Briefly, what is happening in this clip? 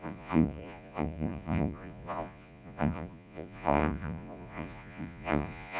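Irregular knocks, taps and handling noises as fishing line and a hook are rigged by hand aboard a small boat, over the low lapping and creaking of the boat on the water.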